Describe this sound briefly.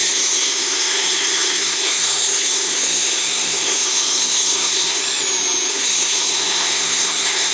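Corded electric chainsaw cutting through a large log, its motor whining high and wavering up and down in pitch as the chain loads in the wood.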